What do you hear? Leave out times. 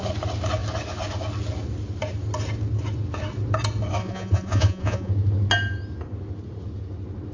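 Metal tongs scraping and clicking against a nonstick frying pan as fried onion and garlic are scraped out into a glass bowl.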